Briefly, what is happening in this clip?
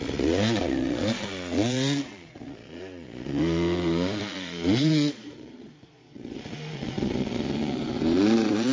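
Dirt bike engines revving in repeated bursts, the pitch climbing and dropping again and again, as the bikes are forced up a steep muddy climb, with some clatter.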